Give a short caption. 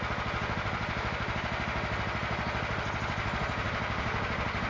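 John Deere 180 lawn tractor engine running steadily with a fast, even firing beat, freshly cold-started off a jump-started battery.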